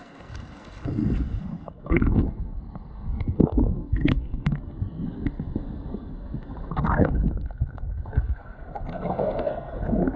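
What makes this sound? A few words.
river water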